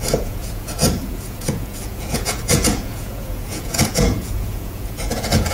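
Chisel paring wood by hand pressure, cutting the internal corners of a shallow hinge recess: faint, irregular crunching scrapes as the edge slices through the fibres.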